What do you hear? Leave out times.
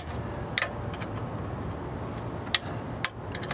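Wrenches clicking and clinking against the motor mount nuts and steel frame of a belt-driven exhaust fan as the mount is tightened to hold the belt tension. About a dozen sharp, irregular metal clicks sound over a steady low background hum.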